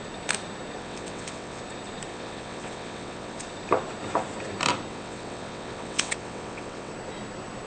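Hands handling cotton adhesive tape and a latex band while wrapping them onto a slingshot fork: a few faint clicks, and three short scratchy rasps of the tape near the middle.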